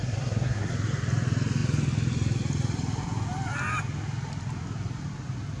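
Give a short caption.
Motor vehicles passing.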